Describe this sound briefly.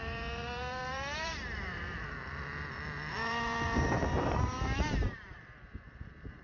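Traxxas TRX 3.3 two-stroke nitro engine in a Slayer Pro 4x4 RC truck, revving up again and again in short throttle bursts.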